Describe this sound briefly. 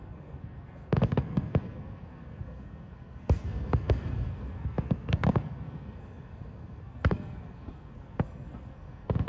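Aerial fireworks display.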